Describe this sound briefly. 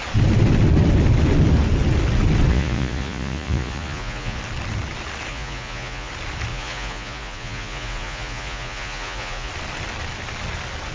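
Rain falling steadily on a tent's flysheet.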